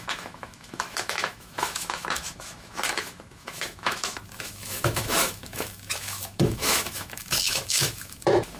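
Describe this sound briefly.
Bubble wrap and a cardboard mailer being handled while a book is wrapped and packed: crinkling and rustling plastic.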